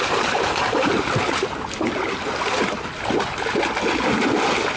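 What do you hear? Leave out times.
A dog splashing as it wades and paws through a shallow stream, water splattering in irregular bursts with quieter trickling of running water between.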